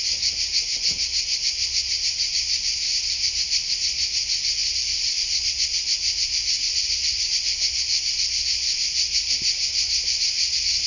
Marangunićevo šetalište, Split, Croatie - Crickets in Split
Crickets in Split, Croatia, Zoom H6
Splitsko-dalmatinska županija, Hrvatska, 24 July